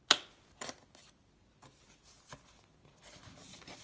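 Stiff white cardboard packaging of an Apple Watch box being handled and lifted out of its tray: one sharp snap about a third of a second in, a few lighter clicks, then a soft rustle of card sliding near the end.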